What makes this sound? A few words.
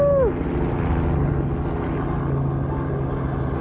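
machine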